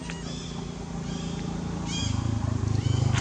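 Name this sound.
engine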